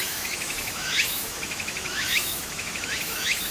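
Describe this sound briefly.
Cicadas calling.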